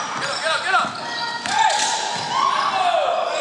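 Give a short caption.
Indoor basketball game on a hardwood gym court: the ball bouncing on the floor, sneakers squeaking and players calling out, with no let-up throughout.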